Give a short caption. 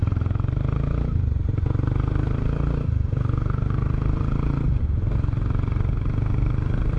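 Kawasaki Estrella 250's four-stroke single-cylinder engine and exhaust pulling hard from a standstill.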